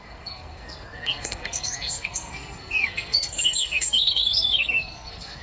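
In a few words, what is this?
songbird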